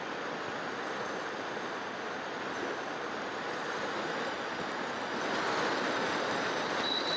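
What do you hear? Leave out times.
An FPV model plane's motor and propeller whine steadily over airflow rushing past the onboard camera.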